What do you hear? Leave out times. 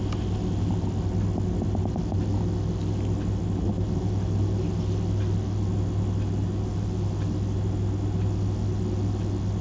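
A steady low hum runs throughout.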